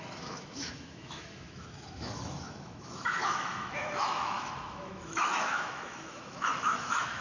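Staffordshire Bull Terriers playing tug, with a run of short yips and barks in the second half, several separate bursts.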